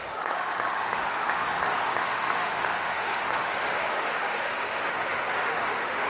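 Audience applauding: a dense, steady patter of many hands clapping that starts at once and holds.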